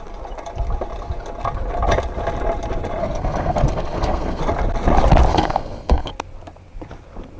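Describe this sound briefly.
Mountain bike riding down a rough dirt single-track: tyres on loose dirt and dry grass, with the frame and parts rattling over the bumps.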